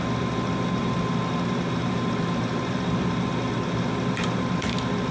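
Steady hum and fan noise from running computer equipment, then a few keystrokes on a terminal keyboard in the last second or so.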